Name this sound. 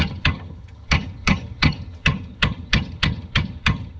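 hammer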